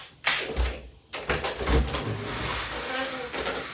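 Wooden interior door being unlatched and opened, with a couple of sharp clunks in the first two seconds and a softer, steadier shuffle after.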